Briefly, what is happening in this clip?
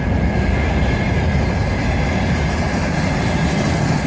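Long freight train of open wagons and hopper cars rolling steadily past on the rails.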